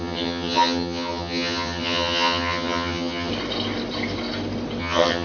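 Water poured from a plastic measuring jug through the lid opening into the bowl of a Cook'in cooking robot: a splashing trickle that starts about a second in and tapers off near the end.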